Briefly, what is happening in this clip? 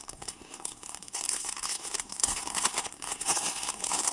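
Foil wrapper of a Match Attax trading-card booster pack crinkling and tearing as it is ripped open by hand.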